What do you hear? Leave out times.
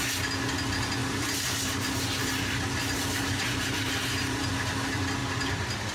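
A motor-driven sanding machine running with a steady hum while leather is pressed against it, giving an uneven grinding rasp as the sole leather is shaped.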